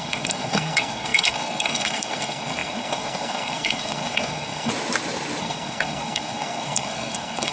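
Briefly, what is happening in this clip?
Scattered clicks, taps and small knocks of cables and hands working inside a metal consumer unit enclosure.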